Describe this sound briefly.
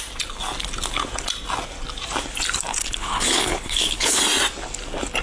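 Biting and crunching through whole shell-on prawns, with chewing and crackly shell clicks between bites.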